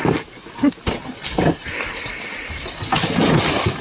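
Chimpanzees scuffling over a wooden box on dry leaf litter: irregular rustles and knocks, with a longer spell of rustling about three seconds in.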